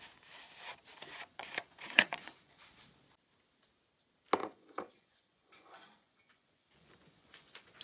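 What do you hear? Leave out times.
Milk splashing and dripping in a glass cup as a cookie is handled in it, with a few sharp clinks and knocks.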